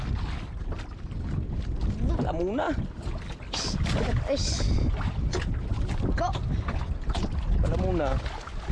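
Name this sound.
wind noise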